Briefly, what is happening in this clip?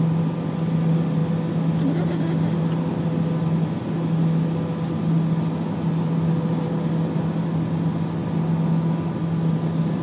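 Airbus A319 cabin noise heard over the wing-mounted jet engine during the landing approach: a steady engine drone and rushing air with a low hum.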